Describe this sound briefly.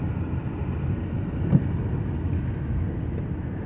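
Car engine and road noise heard from inside the cabin while driving slowly, with a couple of light ticks.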